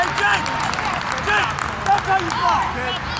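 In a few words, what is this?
crowd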